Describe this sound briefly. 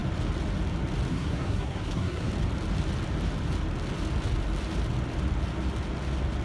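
Car driving on a rain-soaked road in heavy rain, heard from inside the cabin: a steady rush of tyre and road noise with the engine underneath and rain on the car.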